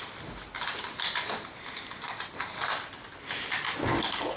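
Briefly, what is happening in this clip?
Rubik's cube being turned by hand: irregular quick plastic clicks and scrapes as its layers rotate.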